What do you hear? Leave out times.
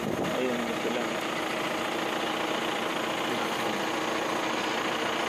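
A vehicle engine idling steadily.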